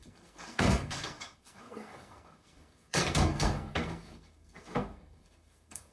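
A large prefabricated tub-surround wall panel being picked up and handled, giving knocks and thuds: a sharp loud knock about half a second in, a cluster of bumps about three seconds in, and a lighter knock about four and a half seconds in.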